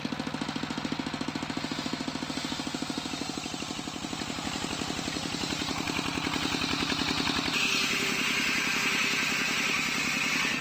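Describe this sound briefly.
Engine-driven circular sawmill running steadily with a fast knocking beat, its large blade ripping lengthwise through a log.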